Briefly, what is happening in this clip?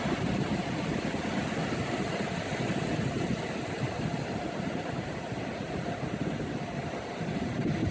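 Small Atlantic waves breaking and washing in over a shallow beach: a steady rushing surf.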